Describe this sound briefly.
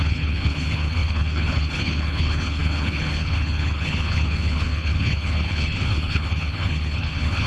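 Ultralight aircraft engine and propeller running steadily in cruise flight: a constant low drone mixed with rushing wind over the microphone.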